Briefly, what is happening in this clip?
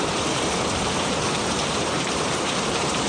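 Steady rain falling on leaves: an even hiss with scattered drop ticks and the odd louder drip.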